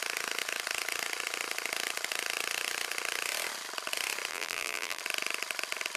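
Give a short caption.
Saito FA-65 four-stroke glow engine with a 12x6 propeller running at high speed on a test stand during its first run after a rebuild: a steady, loud buzzing drone.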